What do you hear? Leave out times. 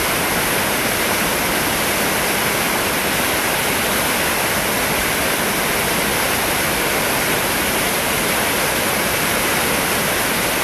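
Steady rush of a fast-flowing river running through rapids.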